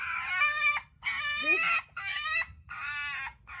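A pet fox calling in a run of about four high, wavering whines with short gaps between them. The fox is upset and complaining after a squabble with another fox.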